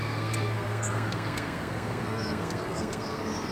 Contención Island Day 70 inner west - Walking to the sounds of Contención Island Day 70 Monday March 15th
The Drive Westfield Drive Parker Avenue Beechfield Road
Old bricks
dropping mortar
and crowned in ivy
The whine and growl of builders
ricochets around
hard to localise
In bright sun
passing walkers are well wrapped up
a chill wind blows
North East England, England, United Kingdom